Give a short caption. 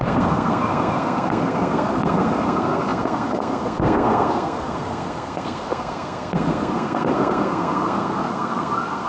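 Aerial fireworks shells bursting.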